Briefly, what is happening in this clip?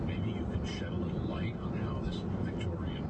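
Steady tyre and road noise inside the cabin of a 2011 VW Tiguan SEL on 18-inch wheels with 50-series tyres, cruising at highway speed. A voice talks faintly underneath the noise.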